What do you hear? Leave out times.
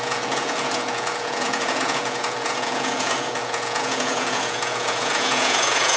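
Drill press running at speed, spinning a cast fiberglass-resin piston blank in a homemade PVC collet, while a chisel clamped in a drill press vise scrapes against the blank to turn it down.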